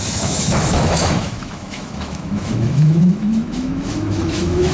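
Trolleybus traction motor whining as the ZiU-682G trolleybus accelerates, the whine rising steadily in pitch from about halfway through, over rumble and road noise in the passenger cabin.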